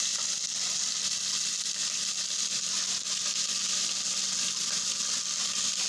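Freshly added chopped onions sizzling in hot oil with mustard seeds and curry leaves in a steel pot: a loud, steady hiss. The audio drops out briefly near the end, and the sizzle is quieter after it.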